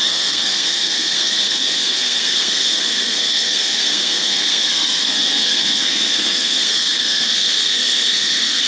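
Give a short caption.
Steady high-pitched insect chorus droning without a break.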